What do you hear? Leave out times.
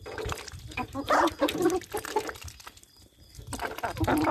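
Domestic hens clucking in short bursts, with scattered light taps between the calls.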